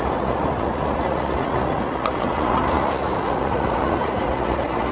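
Honda Fireblade sportbike running steadily at town speed, heard as a continuous rush of engine, wind and road noise on the on-board camera.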